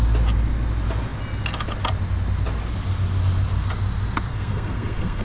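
Short metallic clicks and taps from a dirt bike's rear axle and hand tools being worked loose to take off the rear wheel, over a steady low rumble that eases about a second in.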